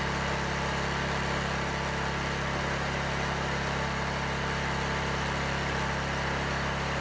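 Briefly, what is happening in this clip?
Chainsaw running steadily under load, ripping a log lengthwise into timbers. The engine note holds even.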